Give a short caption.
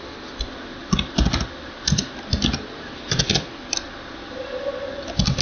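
Typing on a membrane keyboard.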